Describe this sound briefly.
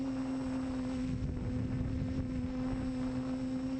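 Drone's electric motors and propellers whining steadily, heard close up from the onboard camera.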